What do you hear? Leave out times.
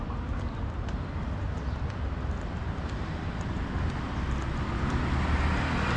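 City street traffic: a steady wash of vehicle engines and tyre noise.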